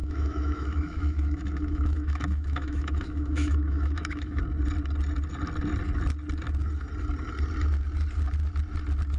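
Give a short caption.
Wind noise on a GoPro Hero 3's microphone as a mountain bike rolls fast down a dirt singletrack, with the bike rattling and clattering over bumps throughout.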